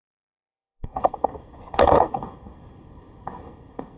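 Dead silence for about a second, then a few light clicks and one sharp knock about two seconds in: handling noises.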